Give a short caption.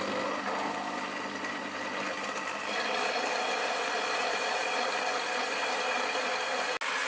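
Electric blender with a glass jar running, blending chopped watermelon into juice.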